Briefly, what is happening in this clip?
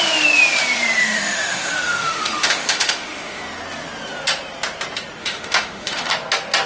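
Upright vacuum cleaner running steadily with a high whine.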